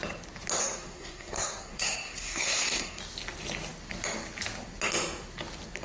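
A spoon stirring peanuts into thick gram-flour batter in a glass bowl, clinking sharply against the glass five or so times, with a short stretch of wet stirring in between.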